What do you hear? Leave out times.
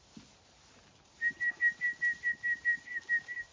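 A shepherd's whistle call to sheep.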